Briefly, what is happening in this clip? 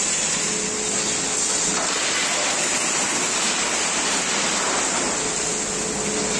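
Overhead crane tipping a shipping container of scrap metal inside a large steel mill hall: a steady machine hum under continuous industrial noise.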